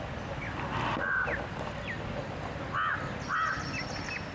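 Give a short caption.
Crows cawing.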